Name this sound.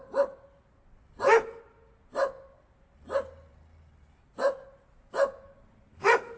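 dog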